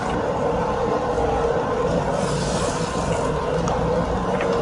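Steady hum of the exhaust hood over a tabletop grill, with a few faint clinks of cutlery.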